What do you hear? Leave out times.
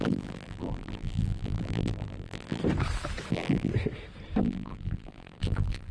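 Irregular knocks and clatter of a landing net and gear against an aluminum boat hull as a caught walleye is handled.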